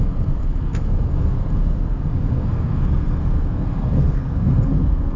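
Road noise inside a moving car at speed: a steady low rumble of tyres and engine heard through the cabin. It breaks off suddenly near the end.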